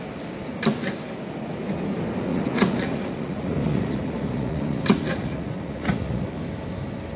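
SAVEMA feeder-conveyor belt with an SVM 32I thermal transfer overprinter running steadily, with a sharp click every one to two seconds as the machine cycles on each carton. The sound cuts off abruptly near the end.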